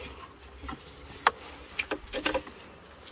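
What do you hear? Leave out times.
A few sharp clicks and light knocks as hands work a new timing belt onto the engine's sprockets.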